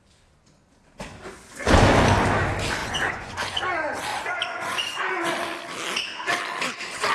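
A sudden loud crash about one and a half seconds in, then strained shouting and grunting from a man grappling with a growling zombie.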